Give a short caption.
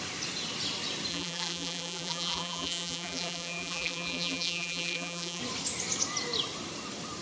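Outdoor ambience.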